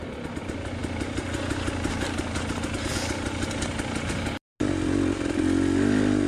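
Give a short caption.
KTM 300 TPI two-stroke dirt bike engine running at low speed on a rocky trail.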